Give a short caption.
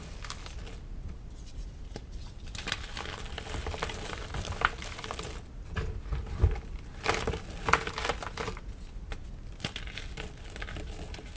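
Soft gym chalk blocks crushed and crumbled by hand in a tub of loose chalk powder. Dry crunching comes in irregular bouts, with a few sharp snaps where pieces break.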